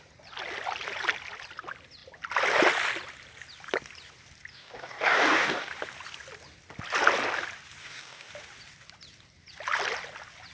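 Footsteps wading through shallow water and wet grass, a splashing swish with each step. About five steps, roughly two seconds apart.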